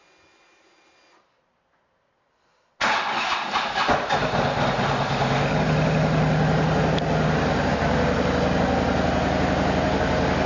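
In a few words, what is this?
motorcycle engine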